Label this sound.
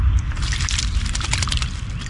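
bird bathing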